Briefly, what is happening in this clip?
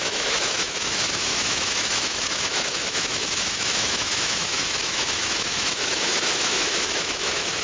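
Loud rushing airflow and wind buffeting on a camera mounted under the wing of an Avid light aircraft in low flight.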